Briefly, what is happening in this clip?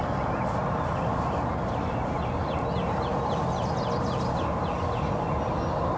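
Steady rushing outdoor background noise in a field.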